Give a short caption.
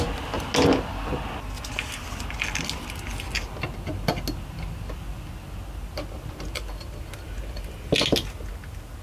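Handling noise from taping metal magnetic knife-rack strips on a plastic cutting board: a handful of sharp clicks and taps as the strips and scissors are handled and set down, with soft rustling and rubbing between as the tape is pressed on.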